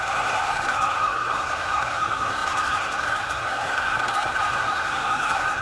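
Metal lathe taking a heavy roughing cut in 304 stainless steel at about 650 RPM and 10 thousandths per revolution, the indexable insert peeling off curled, spring-like chips. The sound is a steady cutting noise with a constant high tone, a little noisy.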